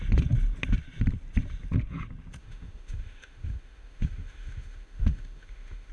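Footsteps crunching on gravel with gear jostling, heard through a helmet-mounted camera as the wearer moves, in irregular thumps that come thickest early and then more sparsely. The sound cuts off abruptly near the end.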